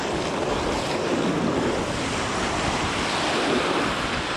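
Surf washing up the beach in a steady rush of foam and water, with wind buffeting the microphone.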